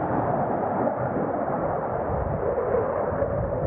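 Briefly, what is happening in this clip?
Jet engine noise of a JF-17 Thunder's single Klimov RD-93 turbofan as the fighter flies a display pass.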